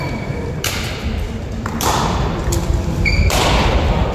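Sports shoes squeaking and thudding on a wooden court floor, with short squeaks near the start and about three seconds in. Sudden noisy bursts about 1, 2 and 3.3 seconds in.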